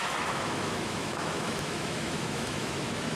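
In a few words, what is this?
softball bat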